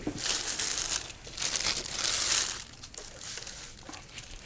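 Clear plastic packaging bag around a sewing machine crinkling and rustling as it is handled, in uneven bursts that are strongest about half a second in and around two seconds in, then die down.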